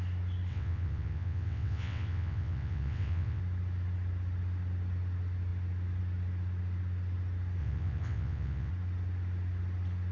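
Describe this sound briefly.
Steady low hum throughout, with scattered light metallic clicks and taps as a piston and ring compressor are handled on a bare engine block.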